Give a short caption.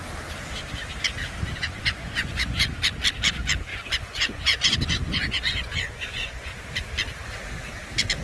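A flock of gulls and pigeons calling in harsh, caw-like cries, with wings flapping close by, over a steady low rush of surf and wind.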